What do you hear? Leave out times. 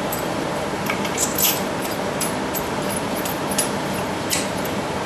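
A few light metallic clinks and clicks of steel bolts and washers being handled.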